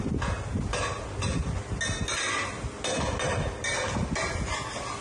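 Metal spatula scraping and clinking against a wok while an egg fries, about two irregular strokes a second, over a faint sizzle of hot oil.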